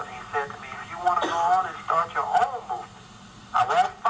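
Speech only: a person talking over a faint steady hum.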